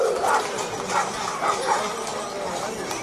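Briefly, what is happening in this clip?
Horses' hooves on a paved street under a crowd's chatter, with several short barks from a dog.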